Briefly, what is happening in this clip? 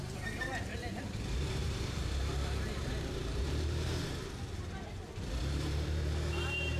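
Busy market street ambience.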